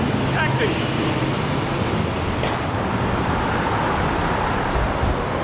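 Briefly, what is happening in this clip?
Outdoor city street ambience.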